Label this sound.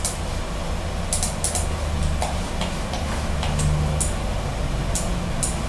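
computer mouse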